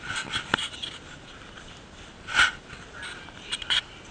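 Light scuffs and clicks of footsteps scraping on a gritty floor, with one louder scuffing rush about two and a half seconds in.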